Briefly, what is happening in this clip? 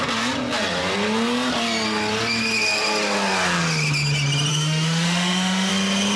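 Supercharged Ford Falcon doing a burnout: the engine is held at high revs while the rear tyres spin and squeal.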